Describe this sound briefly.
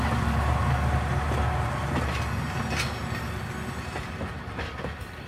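Talgo sleeper train running, heard from inside a carriage's toilet compartment.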